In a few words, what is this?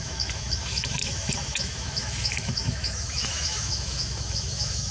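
insect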